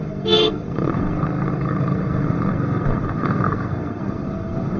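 A vehicle horn toots once, briefly, about half a second in, over a motorcycle engine running steadily on a rough dirt track.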